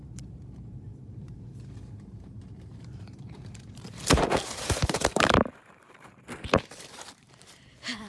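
Plastic wrapping on packs of toilet paper crinkling loudly for about a second, starting about halfway through, then a click and a few smaller rustles near the end. Before that there is only a low steady hum.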